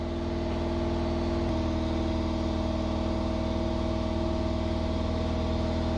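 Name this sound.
impact wrench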